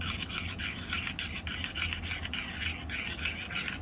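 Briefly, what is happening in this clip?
A tiny spoon stirring a creamy mixture in a small metal bowl.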